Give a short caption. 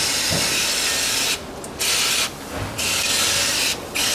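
Aerosol cleaner spray can hissing in about seven bursts of varying length as it washes oil drips off a rear differential housing.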